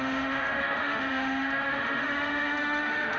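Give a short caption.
Sport bike engine pulling hard under acceleration, its pitch rising steadily.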